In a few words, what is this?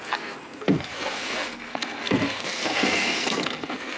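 kayak paddle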